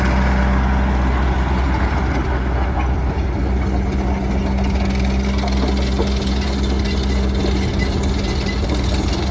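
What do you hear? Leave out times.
ASV SR80 Posi-Track compact track loader's diesel engine running as the machine drives about.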